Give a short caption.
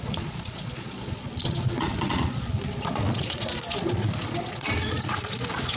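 Boneless milkfish frying in hot oil in a wok: steady sizzling with many sharp crackles and pops of spattering oil.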